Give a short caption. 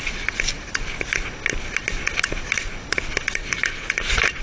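Continuous crackling and scraping from a collar-mounted GoPro Hero 3+ in its housing, rubbed by the miniature schnauzer's beard fur and jostled as the dog moves through grass. The sound comes as a quick, uneven run of sharp clicks and rustles.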